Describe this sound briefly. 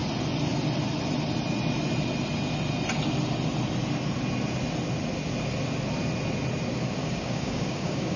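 Rubber hose extrusion and vulcanization line machinery running: a steady low hum and whir with a faint high whine.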